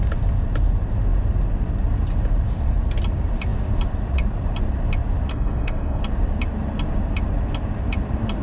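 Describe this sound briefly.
Car engine and tyre rumble heard from inside the cabin while driving slowly on snowy streets.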